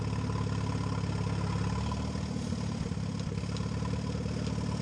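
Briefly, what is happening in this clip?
Allis-Chalmers WD tractor's four-cylinder engine running steadily while it pulls a box scraper.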